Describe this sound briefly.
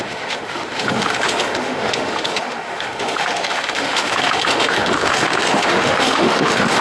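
Hardtail fat-tire e-bike rolling down a dirt trail: tyres crunching over dirt and loose stones, with the bike rattling and many small clicks and knocks.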